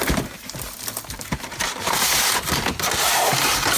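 Handling of a cardboard collection box and its plastic tray: several light knocks and taps, with rustling from about two seconds in to near the end.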